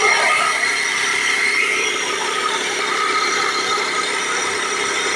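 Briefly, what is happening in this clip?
12-volt low-pressure air pump switching on and running with a steady whir. It is pressurising a fuel tank to push the fuel through a hose into a truck.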